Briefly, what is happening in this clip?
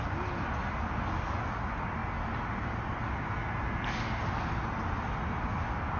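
Steady outdoor background noise: a constant low rumble under an even hiss.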